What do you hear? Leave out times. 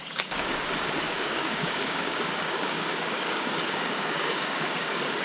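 Shallow creek water flowing over rocks.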